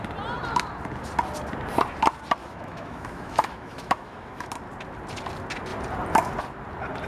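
Rubber handball (the big blue ball) being slapped by hand and smacking off a concrete wall during a one-wall doubles rally. About a dozen sharp smacks come at uneven intervals, some in quick pairs, with a lull a little past the middle.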